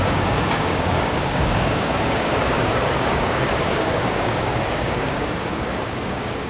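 Steady rushing roar of a waterfall and river rapids, slowly fading as it grows more distant.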